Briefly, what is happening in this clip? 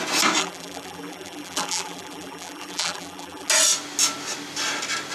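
Kitchen knife blade clicking and scraping against a stainless steel pan while cutting milk curd into cubes: a handful of sharp clicks spread apart, over a faint steady hum.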